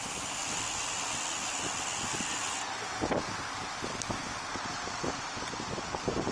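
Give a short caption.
Steady rush of wind and tyre noise picked up by a camera mounted on a moving bicycle, with a few sharp knocks and rattles from the bike and mount.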